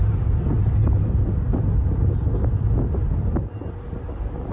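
Road noise inside a moving vehicle: a steady low rumble of tyres and engine with scattered short knocks and rattles. The rumble eases a little near the end.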